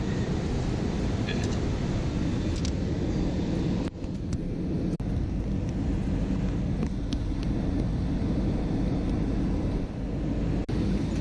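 Steady low rumble of jet airliner cabin noise, engines and airflow running, as the plane descends toward landing. Three brief dips in level break it up.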